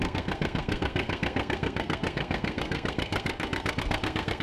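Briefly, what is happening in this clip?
Two-cylinder John Deere tractor engine running hard under full load while pulling a sled, its exhaust beat fast and even.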